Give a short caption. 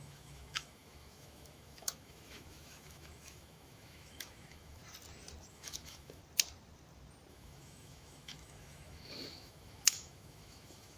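Dry grass-and-twig tinder bundle catching in a fire pit: about eight sharp crackles and pops, irregularly spaced, over a faint steady background.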